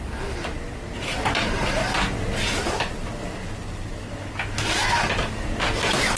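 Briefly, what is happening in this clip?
Plastic clicks and taps from a pleated window shade's rail as it is pushed up and handled by hand, testing whether the restrung cord holds it in place.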